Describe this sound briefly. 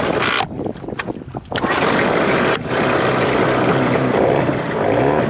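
Scattered knocks and rattles of handling in an inflatable dinghy.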